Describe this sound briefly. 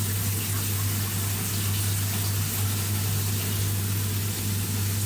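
Carrots and baby corn sizzling steadily in hot oil in a nonstick wok, over a steady low hum.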